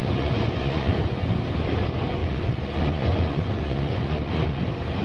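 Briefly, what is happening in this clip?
Wind buffeting the microphone of a moving vehicle: a steady, loud low rumble with the vehicle's running noise underneath.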